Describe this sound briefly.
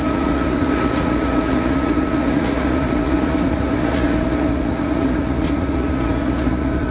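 Boeing 787-8 Dreamliner's jet engines at takeoff thrust, heard from inside the cabin during the takeoff roll: a steady, loud rumble with a steady hum running through it.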